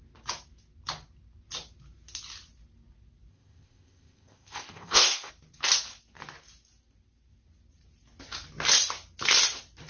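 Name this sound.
slime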